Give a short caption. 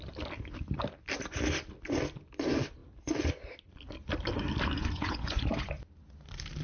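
Close-miked eating sounds of a person eating spicy mapo tofu with rice and noodles: irregular wet chewing, smacking and crunching.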